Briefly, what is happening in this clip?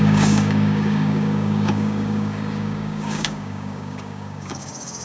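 A vehicle engine running steadily.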